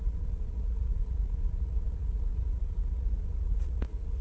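Vauxhall Vivaro's 2.5-litre diesel engine idling steadily, heard from inside the cab, with a brief click about four seconds in.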